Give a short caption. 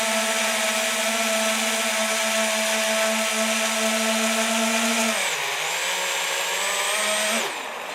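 FPV quadcopter's electric motors whining through the onboard camera's microphone.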